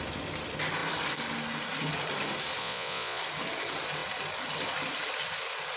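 Meat and potatoes sizzling in oil in a non-stick wok while a spatula stirs and scrapes through them, with small clicks of the spatula against the pan; the sizzle grows louder about half a second in. This is the dry frying (bhuna) stage, cooking the meat until the oil separates.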